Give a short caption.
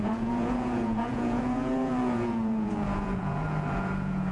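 Honda Civic EG6 race car's four-cylinder VTEC engine at full race pace, heard from inside the cabin.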